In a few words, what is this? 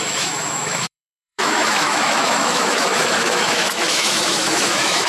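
footsteps on leaves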